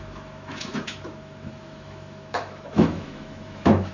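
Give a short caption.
Light knocks and taps of a coffee cup, saucer and biscuits being handled on a table, about ten in all.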